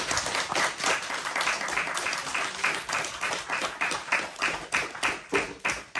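Small audience applauding by hand: a dense patter of claps that thins out toward the end.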